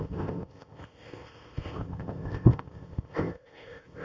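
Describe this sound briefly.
Bumps, knocks and handling noise of someone climbing down into a small sailboat's cabin with a camera.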